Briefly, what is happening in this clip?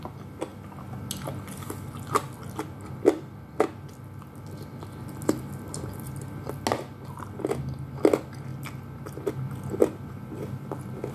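Close-up chewing and biting of crispy breaded fried chicken.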